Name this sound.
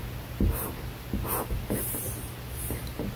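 marker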